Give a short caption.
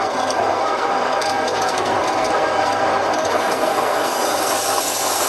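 A few knocks.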